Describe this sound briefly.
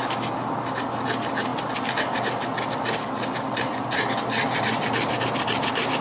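A pointed wooden stick scraping stripped old paint off the metal base of a Mitutoyo 7003 stand, in quick scratchy strokes.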